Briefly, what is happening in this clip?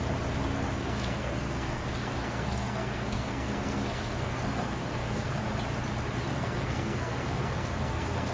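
Steady pattering of water drops splashing onto a water surface.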